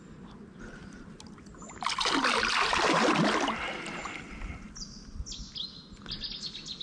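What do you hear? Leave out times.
A large wels catfish thrashing at the water's surface.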